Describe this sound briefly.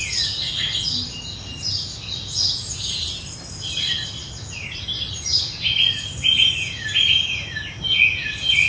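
Birds chirping and singing, many short calls and quick downward-sweeping notes overlapping almost without pause.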